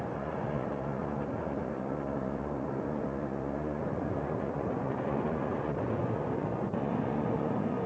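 Steady rumble of heavy machinery, with a low engine hum coming in about halfway through. There is a brief click and dropout about six and a half seconds in.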